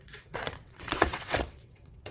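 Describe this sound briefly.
Plastic padded mailer envelope crinkling in short, irregular rustles as it is handled and turned over.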